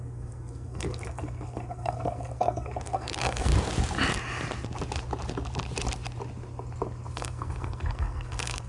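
Carbonated cream soda poured from a two-litre plastic bottle into a glass, the liquid running and splashing as the glass fills, with a louder swell about three and a half seconds in. A steady low hum sits underneath.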